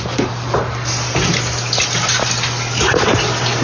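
Kitchen faucet running into the sink for hand-washing. The water comes on about a second in as a steady hiss, with a few small knocks.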